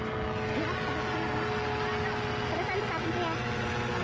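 A steady engine drone at an even pitch, with faint voices of people nearby.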